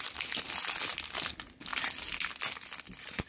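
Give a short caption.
A plastic packet of loom rubber bands being pulled open by hand: irregular crinkling and crackling of the plastic, with a couple of brief lulls.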